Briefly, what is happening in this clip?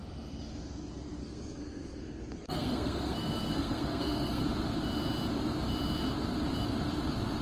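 Diesel engine of an Ammann ASC100 single-drum vibratory roller running steadily as the roller compacts gravel aggregate.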